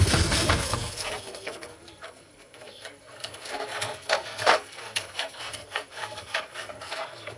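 LG front-loading washing machine drum spinning with a brick inside: loud rumbling and banging for about two seconds that dies away, then scattered knocks as the drum loses speed and the spin stalls under the load.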